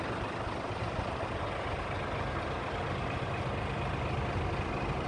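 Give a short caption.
Scania R tractor unit's diesel engine idling steadily.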